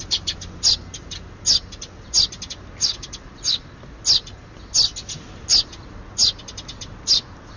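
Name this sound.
sparrow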